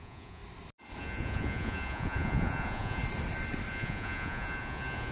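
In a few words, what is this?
crossing bell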